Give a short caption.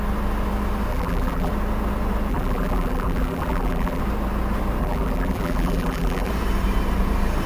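Heuliez GX 327 city bus's rear-mounted diesel engine idling steadily at a stop.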